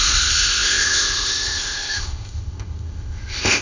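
Mini quadcopter drone's small electric motors and propellers running as a loud, high buzzing whine, edging up in pitch as they spin up, for about two seconds before cutting off abruptly.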